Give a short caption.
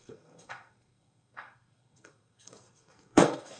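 Scattered light taps and rustles of craft supplies being handled on a desk.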